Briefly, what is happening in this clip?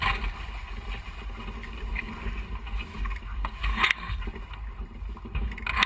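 Wind buffeting the microphone and water rushing past the hulls of a modified Mystere 5.5 catamaran sailing in strong wind.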